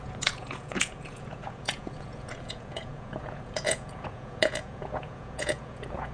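Close-miked mouth sounds of eating fried chicken: wet chewing with sharp, irregular clicks and smacks. Later, gulps as a drink is swallowed from a glass.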